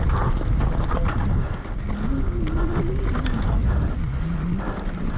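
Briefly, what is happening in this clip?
Wind buffeting the microphone over the steady rumble and rattle of a downhill mountain bike on a rocky dirt trail, with scattered knocks as the wheels strike stones.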